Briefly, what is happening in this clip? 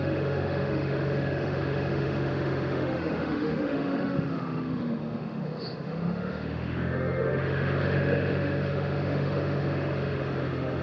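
A 2007 Vespa LXV 150 scooter's 150cc single-cylinder four-stroke engine running steadily while riding.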